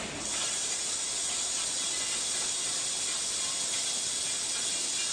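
An automatic welded wire mesh welding machine makes one last welding stroke, then stops welding about half a second in. A steady hiss follows.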